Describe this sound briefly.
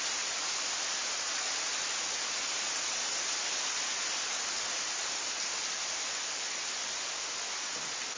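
Steady high hiss.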